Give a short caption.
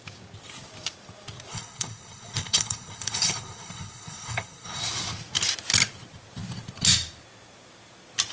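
Stainless steel stove panels and a gas burner being handled and fitted together by hand: scattered light metal clicks and short scrapes, with a few sharper clicks.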